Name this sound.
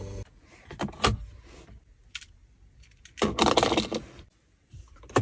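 car keys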